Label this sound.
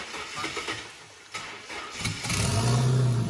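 car engine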